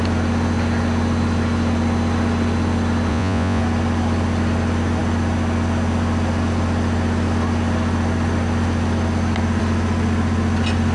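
A steady low mechanical hum with a constant droning tone, like a small motor running, and a faint click about nine and a half seconds in.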